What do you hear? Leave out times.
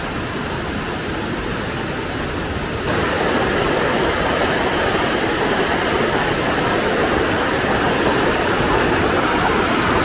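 Mountain stream rushing over rocks in shallow rapids: a steady noise of flowing water.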